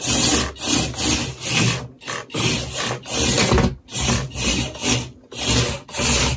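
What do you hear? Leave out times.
Antweight combat robot's small electric drive motors whirring in rapid short bursts as it darts and spins on a wooden tabletop, its wheels rubbing on the wood.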